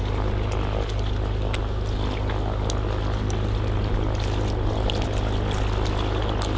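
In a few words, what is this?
seaplane engine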